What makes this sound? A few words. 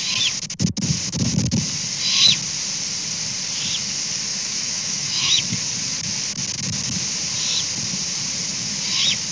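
owl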